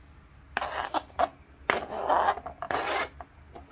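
Knife blade scraping diced fresh cucumber off a plastic cutting board into a bowl in several strokes, with a couple of light taps near the end.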